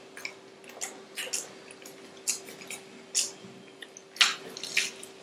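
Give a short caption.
Close-up mouth sounds of people chewing breaded chicken cheese rolls: irregular wet clicks and smacks. A faint steady hum runs underneath.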